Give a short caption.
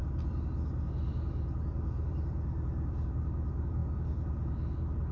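Steady low rumble of an idling car heard inside the cabin.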